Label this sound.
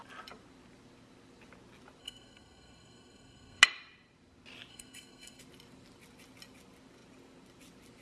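knock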